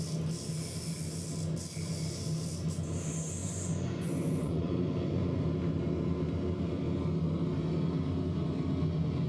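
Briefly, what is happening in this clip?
Industrial noise from a homemade noise rack of effects pedals: a loud, steady low drone.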